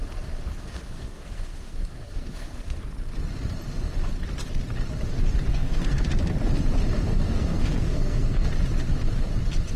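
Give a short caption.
Mountain bike rolling fast downhill on a dirt trail: wind noise on the microphone and a low rumble of tyres over dirt, with frequent short knocks and rattles from the bike going over bumps.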